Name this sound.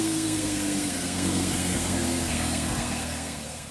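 car engine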